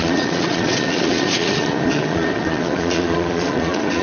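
Crepe paper being peeled and crumpled off a dyed egg by hands in nitrile gloves: soft rustling and crinkling, busiest in the first two seconds.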